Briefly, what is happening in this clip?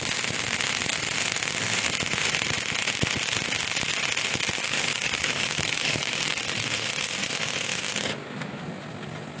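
A stick-welding (shielded metal arc) electrode arc crackling and sizzling steadily while a fillet bead is laid on steel plate.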